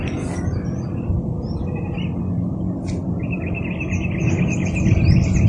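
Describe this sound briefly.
Small birds calling in the mangroves.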